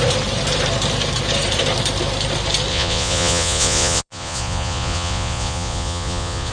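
John Deere 5615F tractor's diesel engine running with a rear-mounted rotary tiller working the soil, a steady clatter with many small ticks. After a brief cut about four seconds in, the engine runs on steadily with much less clatter.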